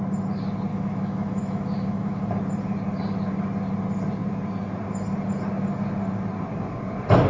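DAF mini refuse truck's diesel engine running steadily at a distance, with small birds chirping faintly. About six and a half seconds in, a cab door bangs shut, and the engine note changes as the truck moves off.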